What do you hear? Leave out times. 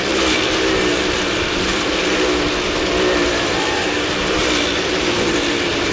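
Small car engines running at steady revs as the cars circle the steep wall of a wall-of-death ring, with a continuous mechanical rattle and clatter.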